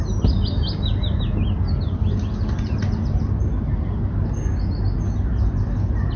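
Small birds chirping and singing, many short high calls in quick runs, over a steady low background rumble.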